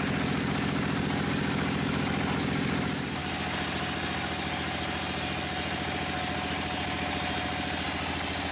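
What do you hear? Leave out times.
Sawmill band saw running and cutting through a large mahogany log: a steady machine drone with the hiss of the blade in the wood.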